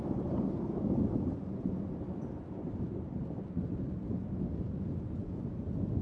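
Thunder rumbling continuously in a storm, low and steady without sharp cracks.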